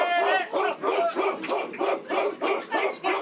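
A man's voice: one drawn-out cry, then a fast, even run of short yelps or barks, about three a second, like a dog imitation or bursts of laughter.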